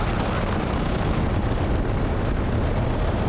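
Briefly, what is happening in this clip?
An 18 hp super kart's engine running hard at racing speed, heard from onboard the kart, its note shifting as it comes off and back onto the throttle.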